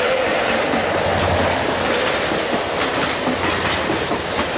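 O-gauge three-rail model train cars rolling past on the track, the wheels clicking over the rail joints over a steady running rumble.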